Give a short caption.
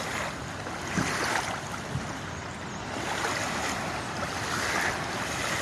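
Small waves lapping and washing up on a gravel shore, with wind on the microphone; a few louder surges stand out.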